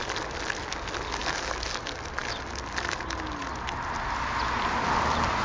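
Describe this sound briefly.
Outdoor noise.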